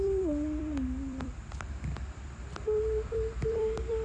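A person humming: a held note that steps down in pitch twice and fades out about one and a half seconds in, then, after a pause broken by a few sharp clicks, a new steady hummed note that starts near the end.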